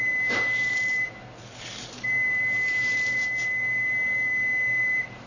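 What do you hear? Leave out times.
Kitchen timer beeping for the baking bread.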